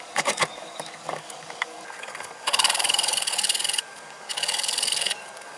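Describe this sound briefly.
DeWalt miter saw running in several separate runs while crosscutting cypress boards.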